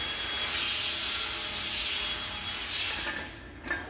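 Homemade radio-controlled lawn mower driving over low blocks, its drive giving a steady hiss that fades about three seconds in. A single sharp knock comes near the end as it crosses a block.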